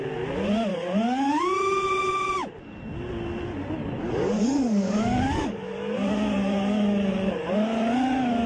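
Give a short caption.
FPV quadcopter's brushless motors and propellers whining, recorded on its own onboard camera. The pitch surges up and down constantly with the throttle.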